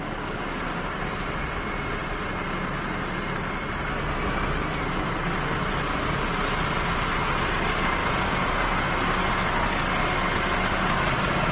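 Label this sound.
engine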